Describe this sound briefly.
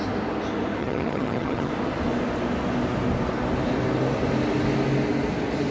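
NS class 1700 electric locomotive 1752 pulling away and passing close by, with a steady hum of several tones.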